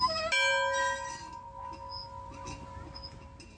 Sound effects > Objects / House appliances
BELLLrg-Samsung Galaxy Smartphone, CU Rope Hung Bell, Ringing Nicholas Judy TDC
A rope hung bell ringing. Recorded at Luray Valley Museums and Gardens.
hung, Phone-recording, ring